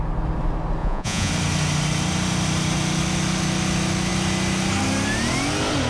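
Supercharged LS V8 in a Camaro IROC-Z running on the road. There is a cut about a second in. After it the engine holds a steady note with road and wind hiss on top, then revs up and drops back near the end.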